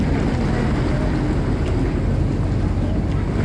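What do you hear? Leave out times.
Steady rushing noise of wind and flowing river water, heaviest in the low end.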